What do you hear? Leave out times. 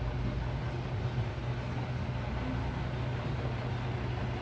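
Mitsubishi Fuso FM215 truck's 6D14 inline-six diesel running as the truck pulls slowly up.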